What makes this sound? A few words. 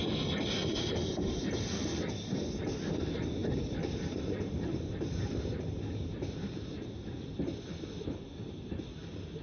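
steam locomotive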